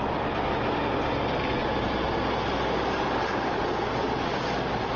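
Loaded car-transporter truck driving past: a steady, loud mix of diesel engine drone and tyre and road noise.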